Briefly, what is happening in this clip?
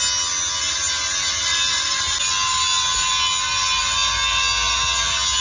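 Electric angle grinder with a thin disc cutting into the steel tube of a truck's rear axle housing: a steady motor whine over a dense grinding hiss.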